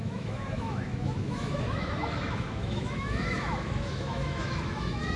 Parque Público San Antonio De Padua, Cl. 3 Sur, Bogotá, Colombia - Day at the park
teenagers and children play soccer while vehicles drive through the area
Región Andina, Colombia, 27 May 2021, 15:33